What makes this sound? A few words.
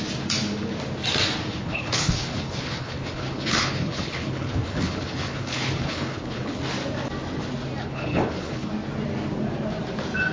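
clicks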